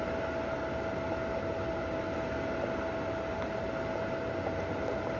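Steady whirring hum with a constant faint whine from the running LED moving-head lights' cooling fans, with a few faint clicks as the display's menu buttons are pressed.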